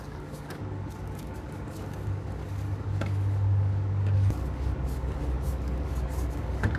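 Screwdriver tightening the hose clamps on a car's rubber air-intake hose: a few faint clicks and scrapes of tool on clamp, over a steady low hum that drops in pitch about halfway through.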